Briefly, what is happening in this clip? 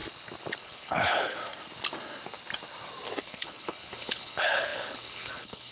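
Crickets chirping in a steady high drone, with scattered light taps of raindrops dripping on a tarp.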